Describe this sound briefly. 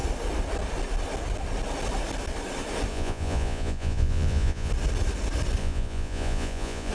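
Flåm Railway train running on its rails, heard from inside the carriage.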